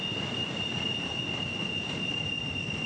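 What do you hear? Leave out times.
Norfolk Southern freight train's intermodal well cars rolling through a sharp curve, the wheels squealing in a steady high-pitched tone over the continuous low rumble of the wheels on the rails.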